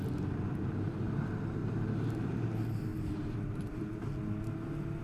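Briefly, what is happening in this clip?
Snowmobile engine running steadily at trail speed.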